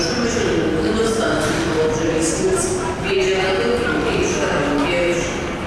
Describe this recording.
Wrocław, Breslau, strolling around in Wrocław Główny main station, (Sony PCM D50, DPA4060)